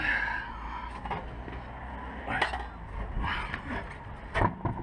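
Metal clinks and knocks of tools and a car road wheel being handled and lifted toward the hub, about six sharp knocks spread out, with a short scrape at the start.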